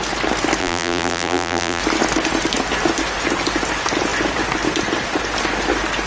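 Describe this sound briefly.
Steady rain falling on wet gravel and timber: an even hiss dotted with many small drop ticks.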